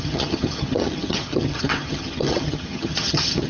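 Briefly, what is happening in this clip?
Irregular light taps and clicks, some sharper than others, over a steady low hum of room noise.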